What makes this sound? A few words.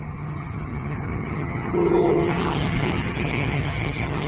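train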